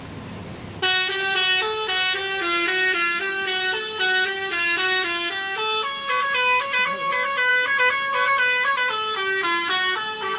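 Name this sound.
bus horn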